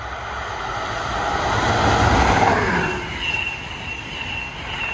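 Electric train passing at high speed: the rushing noise builds to a peak about two and a half seconds in, with a falling pitch as it goes by, then a steady high whine over the fading rumble.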